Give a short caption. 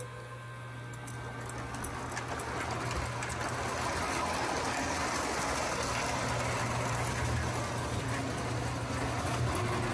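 Lionel model train running on the layout's track.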